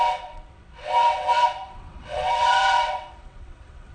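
Train whistle blown three times, each blast under a second long, a chord of several notes sounding together over a breathy hiss.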